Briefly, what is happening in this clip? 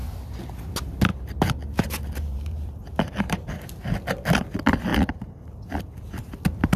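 An inspector's probe tapping and poking composite house siding to check it for damage.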